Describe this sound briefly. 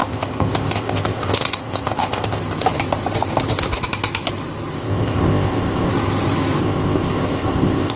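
Metal potato masher working boiled potatoes in a stainless steel pot, with rapid clicks and scrapes of the masher against the pot over a steady hum.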